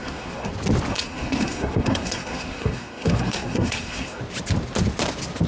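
Sharp smacks of Muay Thai kicks and punches landing, about a dozen irregular strikes over a few seconds, with voices shouting in the background.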